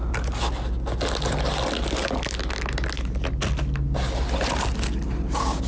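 Clear plastic bags holding oscillating multi-tool blades and sanding pads crinkling in irregular crackles as they are handled and laid down.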